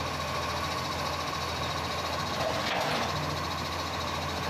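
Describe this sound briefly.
Iveco side-loading recycling truck's diesel engine running steadily as it pulls up, with sharp knocks and clanks a few times as its automated side arm lifts and empties a wheelie bin.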